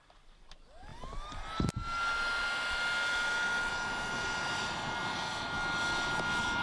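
A small high-speed motor spins up with a rising whine and then runs steadily at a constant high pitch over a loud rushing noise, with a single knock as it gets going. The sound cuts off abruptly near the end.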